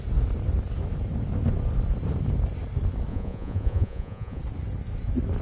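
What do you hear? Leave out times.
A steady chorus of cicadas buzzing with an even pulse, over a low, gusting wind rumble on the microphone.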